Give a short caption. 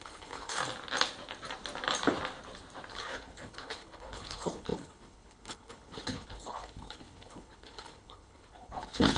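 An American pit bull terrier and a dachshund puppy play-fighting: bursts of dog vocal sounds mixed with irregular scuffles and knocks on a wooden floor.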